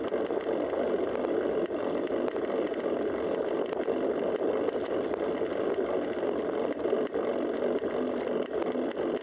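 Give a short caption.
Steady, even rush of wind and tyre noise picked up by a bicycle-mounted camera while riding on a paved road, with no breaks or distinct events.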